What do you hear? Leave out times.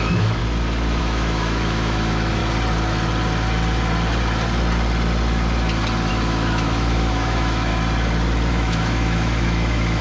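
Kubota LX2610 compact tractor's diesel engine running at a steady speed as the loader and grapple work.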